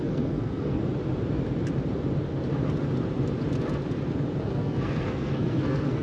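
Four-wheel-drive truck driving along a road of packed snow and ice: a steady low rumble of engine and tyre noise.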